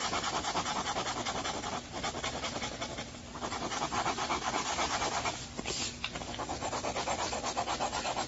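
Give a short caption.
Mechanical pencil lead scratching rapidly back and forth across lined notebook paper laid on a binder, shading it in with a continuous scribble broken by a few short pauses.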